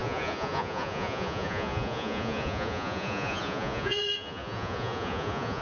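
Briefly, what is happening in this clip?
Busy street noise: many people talking over running traffic.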